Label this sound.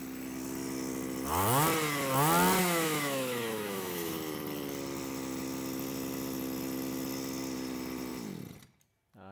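brushcutter engine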